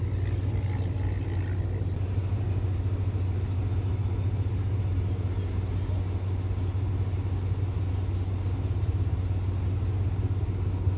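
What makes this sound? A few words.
diesel engine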